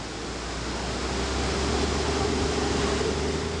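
Rushing white water of a mountain cascade, a steady loud rush with a deep low rumble underneath that grows gradually louder.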